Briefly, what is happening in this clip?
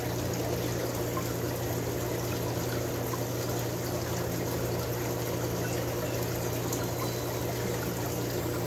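Aquarium water trickling and pouring steadily over a low, even hum, the tank's circulation running.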